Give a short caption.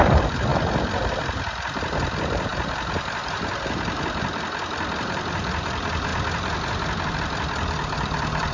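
Ford F-Super Duty dump truck's engine running at idle while the hydraulic hoist raises and lowers the dump bed.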